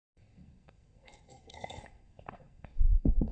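Footsteps and movement in a room: silence at first, then faint scattered sounds, then a few heavy low thumps and a sharp knock near the end.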